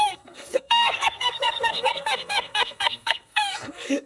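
A man's high-pitched cackling laughter in quick short bursts, several a second, almost like a hen clucking.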